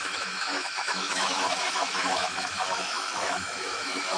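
Xenon HPW2160 cordless pressure washer running, spraying a jet of water onto a car's bodywork to rinse it: a steady hiss of water over the hum of the battery-powered pump motor.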